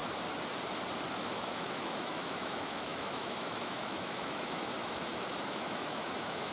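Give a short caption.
Steady rush of water spilling over a small stone check dam on a mountain stream, with a constant thin high-pitched whine above it.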